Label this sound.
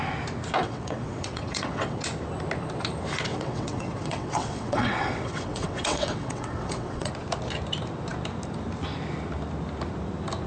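hand tool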